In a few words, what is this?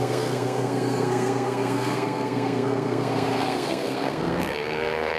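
motorcycle engine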